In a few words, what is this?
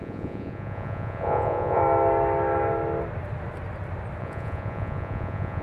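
train horn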